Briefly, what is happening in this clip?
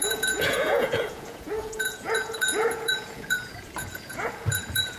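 Small metal animal bells clanking and jingling in irregular bursts.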